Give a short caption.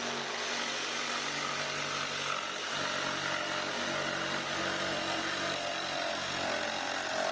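Ryobi battery-powered jigsaw cutting through plywood along a curved line.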